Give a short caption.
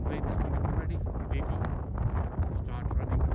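Strong wind buffeting the microphone: a loud, gusting rumble.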